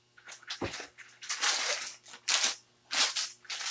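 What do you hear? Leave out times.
Plastic piping bag crinkling and rustling in a run of irregular bursts as it is handled and filled with icing.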